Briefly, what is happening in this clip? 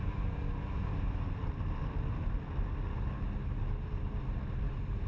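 Jet ski engine running under way with the rush of water.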